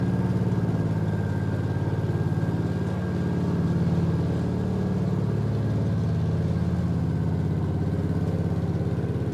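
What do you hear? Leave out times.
Small gas engine of a walk-behind machine roughing up lawn turf, running steadily as it is pushed across the grass, with a faint steady high whine above the engine hum. The sound swells and dips a little as the machine moves.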